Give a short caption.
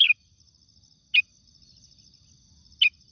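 Sooty-headed bulbul singing.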